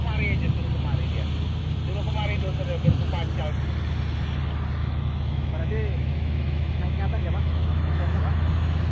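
A heavy engine running steadily with an even low drone, with faint voices in the background and a single click about three seconds in.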